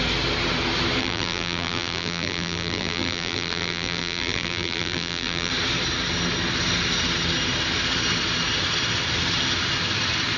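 ATR 72-600's twin Pratt & Whitney Canada PW127 turboprop engines running at low power while it taxis in. A steady propeller drone with a thin high turbine whine above it.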